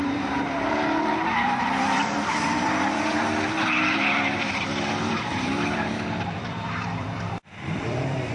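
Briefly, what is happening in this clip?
A drift car's engine revving up and down again and again while its tyres squeal and skid through a slide.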